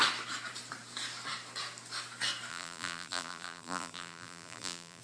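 Two pit bull–type dogs play-wrestling and panting, with irregular short bursts of breath. The loudest burst comes right at the start.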